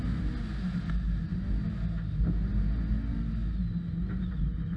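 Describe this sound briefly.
Rally car engine at speed on a dirt stage, its pitch rising and falling repeatedly through shifts and lifts, with a few sharp knocks from the car over the rough surface.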